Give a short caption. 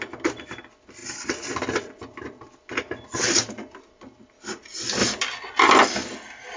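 Hand reassembly of an HP LaserJet 1300 fuser: a screwdriver turning screws into the fuser's plastic frame, with irregular clicks, scrapes and clinks of plastic and small metal parts being handled.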